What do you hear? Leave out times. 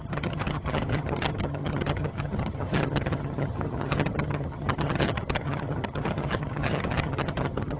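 MEMU electric passenger train running, heard from its open doorway: a steady rumble with wheels clacking over rail joints.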